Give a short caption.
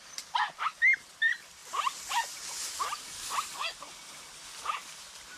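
Podenco hounds yelping in short, high, rapid barks that come in several bursts with brief lulls between, the way hounds give tongue when hunting rabbits in the cover.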